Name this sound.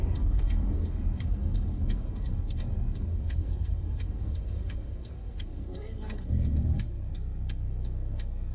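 car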